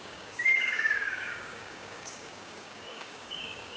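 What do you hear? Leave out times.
Ruddy kingfisher calling.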